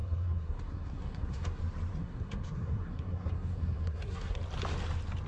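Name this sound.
boat engine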